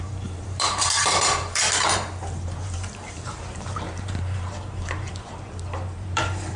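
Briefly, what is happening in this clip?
A steel spoon stirring and clinking in a bowl of spiced yogurt.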